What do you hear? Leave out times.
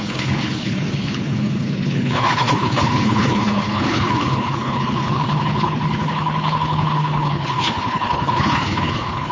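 Royal Enfield Himalayan's single-cylinder engine running as the motorcycle moves off slowly, heard from the rider's seat.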